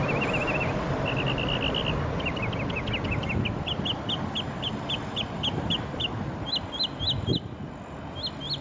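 Steady rumble of a monorail train gliding past on its overhead beam, while a songbird sings a long run of quick, repeated chirps and trills that change phrase every second or so.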